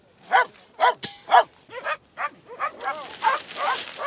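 A dog barking in a string of short, repeated yaps, two or three a second, with a single sharp knock about a second in.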